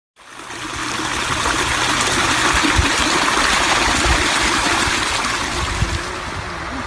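Hot-spring runoff water streaming and trickling over mineral terraces, a steady rush that fades in about half a second in and drops quieter near the end.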